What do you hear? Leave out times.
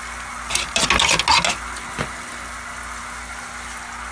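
A pH pen being handled in a plastic cup of nutrient solution.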